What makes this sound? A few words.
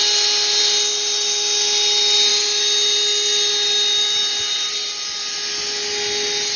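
vacuum cleaner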